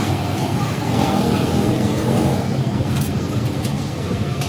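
A motor vehicle engine running steadily, its note swelling and rising a little in the middle.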